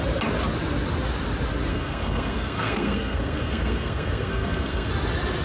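Steady low rumble of a large store's background noise, with two sharp knocks about two and a half seconds apart, the first the louder.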